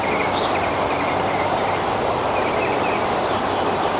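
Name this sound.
outdoor ambience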